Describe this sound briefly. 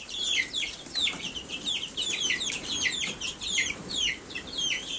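A brooder full of baby chicks and ducklings peeping nonstop, a dense chorus of short, high, downward-sliding peeps.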